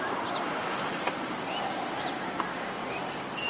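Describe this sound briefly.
Outdoor ambience: a steady hiss of background noise with scattered short bird chirps.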